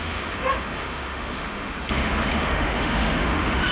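Outdoor ambience with a steady low rumble, a short distant animal call about two-thirds of a second in and another brief high call near the end. The background noise grows louder about two seconds in.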